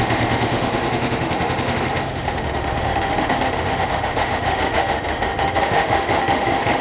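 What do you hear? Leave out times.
Old farm tractor's diesel engine running close to the microphone as it drives, with a fast, even beat.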